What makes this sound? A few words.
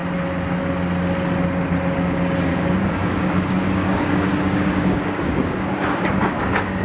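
drone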